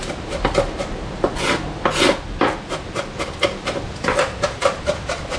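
Small knife chopping garlic cloves on a plastic cutting board: irregular knocks of the blade on the board mixed with scraping, a few a second, with one sharper knock a little before halfway.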